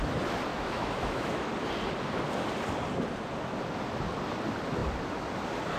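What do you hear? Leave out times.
Rushing whitewater of a river rapid, heard from a kayak running through it: a steady loud churning of water, with scattered low knocks and splashes buffeting the microphone.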